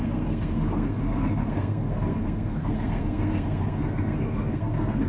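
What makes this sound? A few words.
boat engine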